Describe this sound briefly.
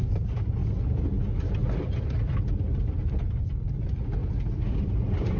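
Cabin noise of a car driven fast on a wet dirt and gravel surface: a steady low rumble of tyres on the loose, slick surface, with frequent sharp ticks of gravel striking the underbody and wheel wells.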